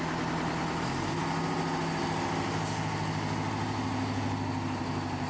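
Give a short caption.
Engine of an American tractor-drawn aerial ladder fire truck running as the truck rolls slowly past.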